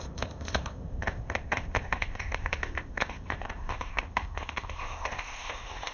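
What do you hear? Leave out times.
Long fingernails tapping and scratching on chocolate bar packaging: cardboard bar boxes and a plastic wrapper, a run of quick clicking taps.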